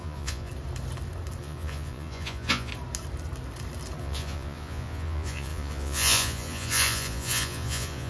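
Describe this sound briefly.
Coconut-milk broth with eggplant and tofu simmering in a stainless steel saucepan on a gas burner: scattered small bubbling pops over a steady low rumble.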